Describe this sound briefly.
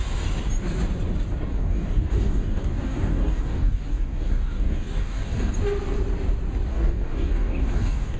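Freight cars (covered hoppers and boxcars) rolling slowly past: a steady low rumble of steel wheels on the rails, with scattered clicks and brief wheel squeals.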